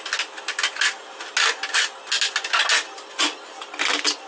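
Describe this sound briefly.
Irregular clicks, knocks and clatters of plastic casing, screws and tools as a wall-mounted split air-conditioner indoor unit is taken apart by hand, the casing being pried and lifted off its frame.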